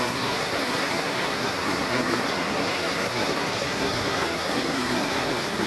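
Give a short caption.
Motorboat under way: the engine drones steadily, with water rushing along the hull and wind on the microphone.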